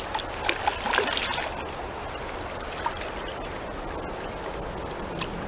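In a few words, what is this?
fish splashing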